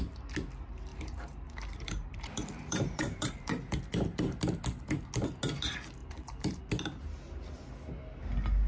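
Metal fork mashing avocado in a ceramic bowl, the tines knocking against the bowl in a run of sharp clicks, about three a second, from about two and a half seconds in until about seven.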